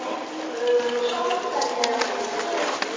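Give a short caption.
A horse trotting on the sand footing of an indoor arena, its hoofbeats heard as soft clip-clop.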